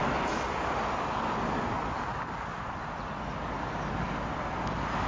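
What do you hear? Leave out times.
Road traffic passing through an intersection: car and bus engines and tyre noise.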